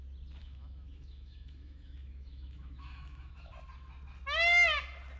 Pfaueninsel, Berlin - screams
peacocks, chickens, steps